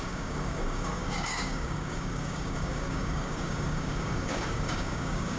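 Restaurant kitchen line: a steady low drone of the exhaust hood under sharp clatters of pans and utensils, one about one and a half seconds in and two close together near the end.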